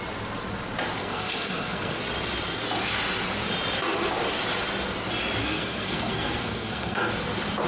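Beaten eggs sizzling in hot oil in a frying pan while a wooden spatula stirs and scrapes them. A handful of sharper scrapes and knocks of the spatula against the pan stand out, the loudest about four seconds in.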